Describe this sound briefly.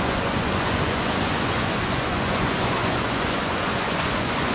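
Sea surf breaking and washing in over shoreline rocks.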